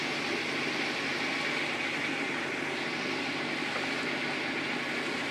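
Motor boat's engine running steadily, a constant loud drone with no change in speed.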